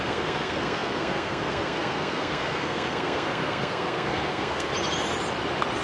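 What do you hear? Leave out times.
Steady, even outdoor rushing noise, with a few faint, short, high-pitched chirps.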